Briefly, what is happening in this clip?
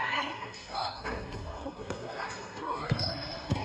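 A basketball bouncing on a hardwood gym floor as players dribble, with voices calling out echoing around the gymnasium.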